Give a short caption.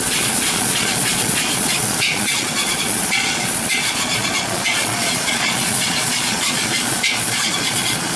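Fried rice with squid sizzling in a large wok over high heat, while a metal spatula scrapes and clacks against the wok again and again as it is stir-fried.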